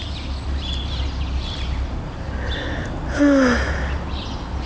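A woman's short voiced sigh, falling in pitch, about three and a half seconds in, over faint bird chirps and a low steady outdoor rumble.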